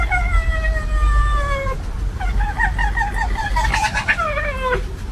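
Red fox calling: a long high wailing call that falls in pitch, then a quick stuttering run of calls that also slides down, the kind of vocalising foxes make when squabbling.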